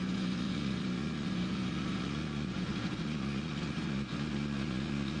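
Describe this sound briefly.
Off-road vehicle's engine running while driving over sand, mostly at a steady speed.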